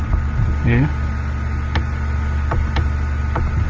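Steady low electrical mains hum on the recording. A few faint mouse clicks sound through it, and a short "eh" is voiced about a second in.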